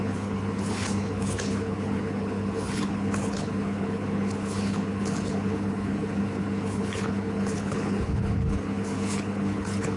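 Trading cards being gone through one by one from a freshly opened booster pack: short, soft swishes each time a card is slid off the front of the stack, over a steady low hum. A low bump, the loudest sound, comes near the end.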